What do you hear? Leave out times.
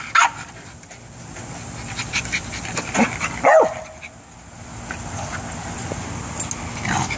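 A small terrier barking in short, sharp bursts in several clusters.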